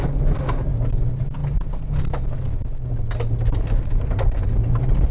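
Volvo 940 rally car's engine running hard, heard from inside the cabin, with gravel and small stones clicking against the underbody several times as it drives on a loose gravel road.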